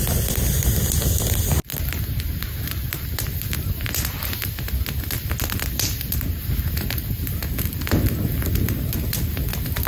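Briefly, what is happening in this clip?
Wood campfire crackling, with frequent sharp pops and snaps.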